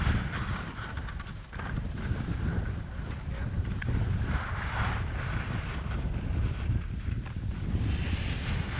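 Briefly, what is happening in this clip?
Wind rumbling steadily on an action camera's microphone while riding fast downhill.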